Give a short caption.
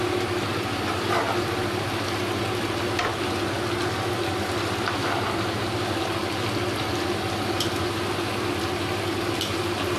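Stir fry sizzling steadily in a wok on the hob over a continuous low hum, with occasional light clicks of metal tongs against the wok and plate as food is lifted out.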